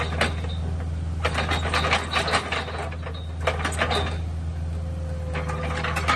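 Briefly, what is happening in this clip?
Compact track loader's diesel engine running steadily while its hydraulic auger drills and lifts out of a footing hole.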